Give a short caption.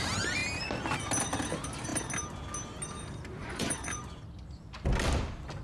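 A shop's glazed door opening with a small bell on it jingling and ringing on.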